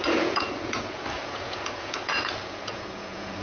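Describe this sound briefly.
Metal spoon clinking against a ceramic bowl as it stirs thick yogurt: a string of irregular light clicks.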